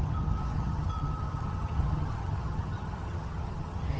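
Wind chimes ringing in gusty wind: a few clear single tones, two of them held for about a second, then shorter higher pings. Wind rumbles on the microphone throughout.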